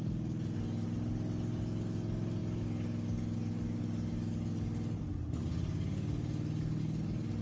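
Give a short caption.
Cub Cadet RZT-50 zero-turn mower's engine running steadily.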